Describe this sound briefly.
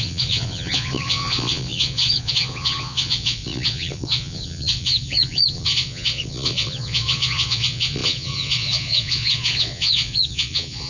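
Day-old Welsh Harlequin ducklings peeping continuously, a dense chatter of many short, high peeps, some sweeping upward, over a steady low hum.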